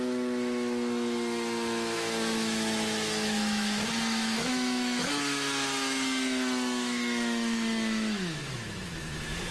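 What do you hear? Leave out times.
Suzuki GSX-R1000 inline-four engine running hard on a motorcycle dyno, its pitch sinking slowly and steadily.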